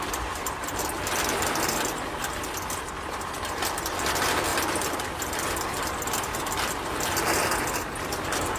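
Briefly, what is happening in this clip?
Small electric motor driving a miniature toy cement mixer's drum through its gears, running with a steady rattling grind.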